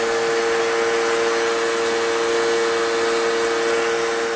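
Steady drone of running workshop machinery: a constant hum over an even rushing noise, easing off near the end.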